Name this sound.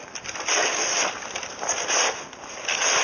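snow shovel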